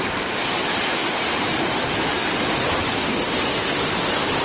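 Rough lake water surging and washing over a sloping rock ledge: a loud, steady rush of water that starts and cuts off abruptly.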